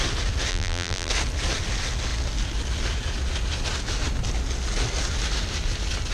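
Plastic bag and thin plastic sheeting crinkling and rustling steadily as gloved hands handle the deer cape inside it, full of small rapid crackles.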